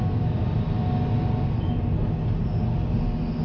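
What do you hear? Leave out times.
Hitachi 350 long-reach excavator's diesel engine and hydraulics running steadily, heard from inside the cab as the arm and grading bucket are worked.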